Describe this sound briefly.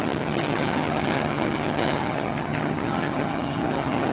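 Steel wheels of a rail-mounted gantry rolling on track: a loud, steady rumble and rattle of metal on rail, with a few faint clicks.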